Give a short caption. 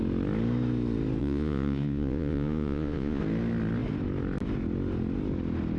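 Snow bike's 490 big-bore engine revving up and down continuously under load while riding through deep powder.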